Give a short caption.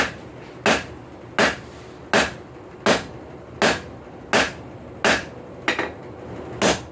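Hand hammer striking red-hot high-carbon steel on an anvil while forging a square punch.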